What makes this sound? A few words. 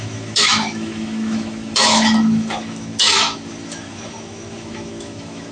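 wok spatula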